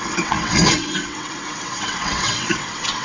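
KitchenAid 8-quart commercial bowl-lift stand mixer with a 1.3 HP motor running empty, its flat beater spinning in the stainless steel bowl. A short knock sounds about half a second in.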